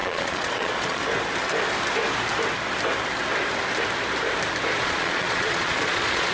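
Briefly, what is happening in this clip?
Lionel O-gauge model train, a Reading T-1 steam locomotive pulling a freight train, running around the track.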